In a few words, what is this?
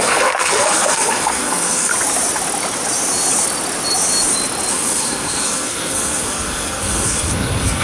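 kayak paddle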